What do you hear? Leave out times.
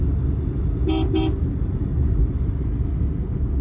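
Suzuki Mehran's 800 cc three-cylinder engine and tyre noise heard from inside the cabin while driving, a steady low rumble.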